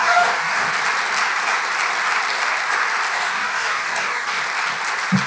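Audience applauding at the end of a talk, with a brief pitched sound about half a second in and two low thumps near the end.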